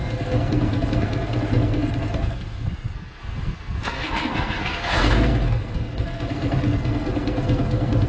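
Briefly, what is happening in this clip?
1957 Chevy Bel Air V8 with a Rochester 4GC four-barrel carburetor idling on its own after being started.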